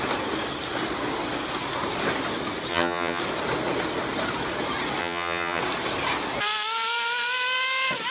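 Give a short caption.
RC car motors revving and whining past, their pitch rising and falling in several short bursts.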